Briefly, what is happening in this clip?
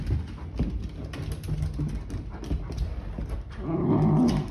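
A small curly-coated dog scratching at a hardwood floor with its claws, with scrapes and clicks throughout. It vocalises in three short, pitched bouts.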